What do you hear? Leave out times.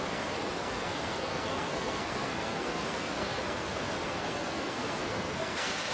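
Steady rush of a rocky mountain stream's water pouring over and between boulders, an even, unbroken noise.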